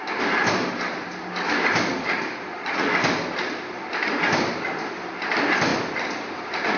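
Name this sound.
power press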